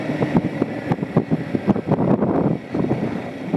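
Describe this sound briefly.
Motorcycle riding at about 33 km/h over a cobblestone-and-cement road: wind buffets the microphone over the engine's steady running, with dense knocks and rattles from the bumpy surface.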